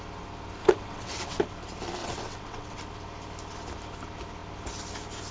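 Hands handling and turning over a foam RC airplane wing: light rubbing, two sharp taps about a second and one and a half seconds in, and a brief rustle around four and a half seconds in, over a steady low hum.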